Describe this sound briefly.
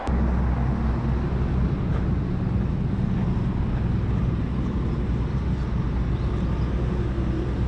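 Honda Africa Twin motorcycle on the road: steady engine and wind rumble with traffic noise.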